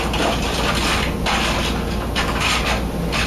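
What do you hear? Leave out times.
Aluminium foil crinkling and rustling in irregular bursts as it is pressed and peeled back by hand while rolling a log of ground pork.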